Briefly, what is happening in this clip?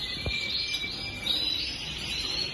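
Canary nestlings begging while a parent feeds them: a continuous, high-pitched chatter of many short calls.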